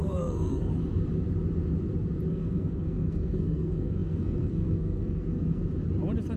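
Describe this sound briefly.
Steady drone of a passenger jet's cabin in flight, a loud low hum with engine and airflow noise.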